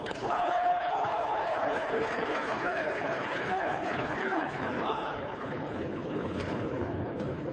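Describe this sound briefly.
Indoor futsal match in a sports hall: many voices shouting over one another, with thuds of the ball being kicked and bouncing.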